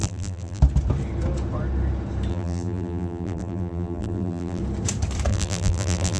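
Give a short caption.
A freshly caught tuna thrashing on the boat deck.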